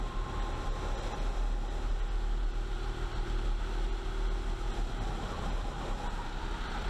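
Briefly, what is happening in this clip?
Go-kart engine running hard on track, its pitch rising and falling with speed through the corners, over a heavy low rumble of wind on the onboard camera's microphone.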